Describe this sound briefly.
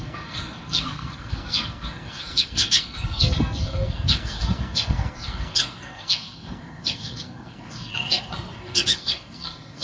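Sparrows chirping: short, high chirps repeated at an uneven pace, often two or three in quick succession.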